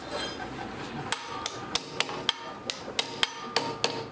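Hand hammer striking about ten quick blows in a steady rhythm, three to four a second, starting about a second in. Each blow has a short ring.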